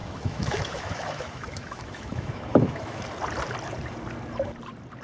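Canoe paddle strokes in the water, splashing and dripping, with a sharp knock about two and a half seconds in.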